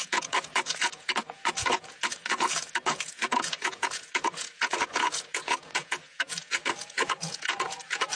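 Hard plastic toy guns clattering and knocking against one another as they are handled in a box: a rapid, irregular run of clicks and knocks.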